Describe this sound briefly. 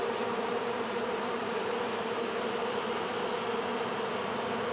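Steady buzzing hum of a mass of honeybees in the air around a newly hived colony, the bees orienting to their new hive and finding their way in.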